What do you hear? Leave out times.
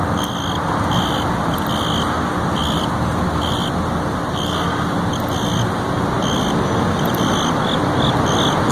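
Outdoor background of a steady low rumble like distant road traffic.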